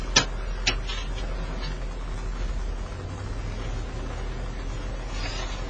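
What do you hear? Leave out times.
Police patrol car's engine and road noise, a steady low rumble.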